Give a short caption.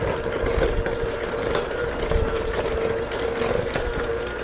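Electric hand mixer running with a steady motor whine, its beaters churning a thick creamed butter, sugar and egg-yolk batter and clicking now and then against the stainless steel bowl.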